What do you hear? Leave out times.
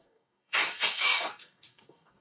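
A person getting up from a table and picking things up.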